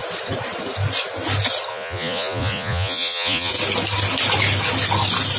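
Water splashing into a stainless-steel kitchen sink as the parboiling liquid is poured out of a pot. About three and a half seconds in, a cold tap runs steadily into the pot while parboiled goat meat is rubbed clean by hand to wash off the blood.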